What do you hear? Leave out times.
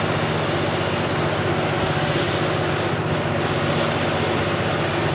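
Modified John Deere 5405 turbo-diesel tractor engine running hard and steady under load, pulling heavy ploughs.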